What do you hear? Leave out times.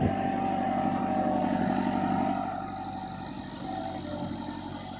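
Massey Ferguson 375 tractor's diesel engine running steadily under load while it pulls a 13-tine cultivator set fully deep in the soil.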